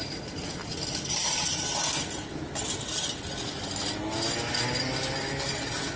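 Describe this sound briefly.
Electric tram starting off.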